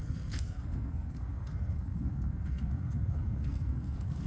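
Low, uneven rumble of wind buffeting the microphone, with the harbour tug's diesel engine working as it pushes the freighter.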